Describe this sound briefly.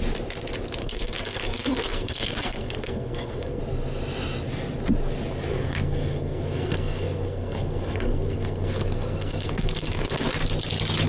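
Trading-card pack wrappers crinkling and tearing as baseball card packs are opened, with cards being shuffled and handled; three louder bursts of wrapper rustling stand out.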